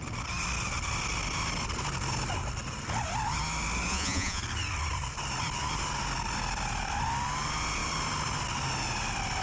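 Electric RC car driving, heard from a camera mounted on the car: a motor and gear whine that rises and falls with the throttle over a steady rushing rumble from the tyres and air.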